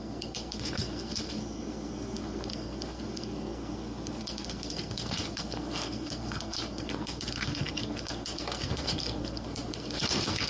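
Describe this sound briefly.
Pug–chihuahua mix (chug) eating fast off the floor.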